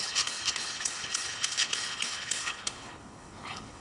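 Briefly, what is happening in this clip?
Slide-hammer diesel injector puller (JTC4646) drawing an injector out of the cylinder head. A few light clicks come first.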